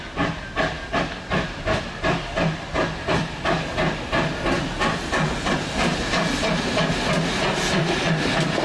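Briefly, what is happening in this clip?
GWR 57xx pannier tank no. 7714 starting away. A hiss of steam comes first.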